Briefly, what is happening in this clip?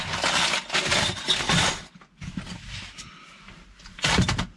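Cardboard LEGO set box being torn open and its plastic parts bags handled, a long run of crackling, tearing and crinkling with sharp clicks.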